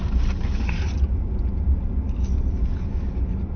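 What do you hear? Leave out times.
Low steady rumble inside a parked car.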